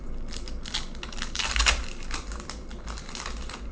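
Foil wrapper of a trading-card pack crinkling and tearing as it is ripped open by hand, in a run of dense crackles lasting about three seconds, loudest in the middle.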